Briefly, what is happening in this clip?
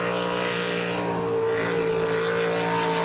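Jet sprint boat engine running hard at high revs, over the hiss of its water spray.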